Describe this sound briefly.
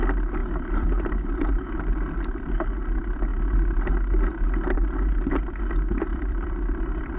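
A mountain bike riding fast over a bumpy dirt trail, heard from a camera mounted on the bike: steady rolling noise from the tyres and frame, with frequent sharp rattles and knocks as it goes over bumps.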